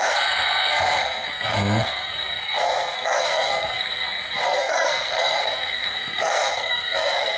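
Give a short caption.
Lionel HO scale Berkshire model steam locomotive crawling at very slow speed.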